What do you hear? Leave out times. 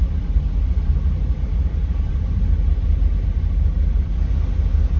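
Heavy diesel semi truck idling with a steady low rumble.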